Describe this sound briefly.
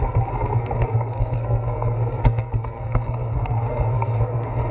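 Steady rumble and wind noise of a bicycle riding along a wet concrete path, picked up by a handlebar-mounted GoPro Hero 4.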